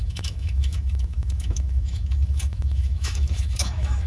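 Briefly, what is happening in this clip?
Light metallic clicks and taps of small hardware being handled, with nuts threaded by hand onto the studs of a battery charger's diode plate, over a steady low hum.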